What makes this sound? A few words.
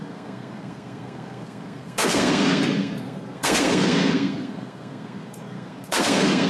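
rifle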